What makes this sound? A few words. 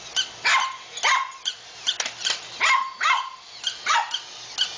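toy dog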